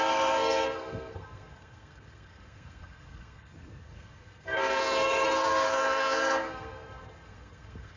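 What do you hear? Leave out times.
Diesel freight locomotive's air horn sounding the grade-crossing signal: two long blasts.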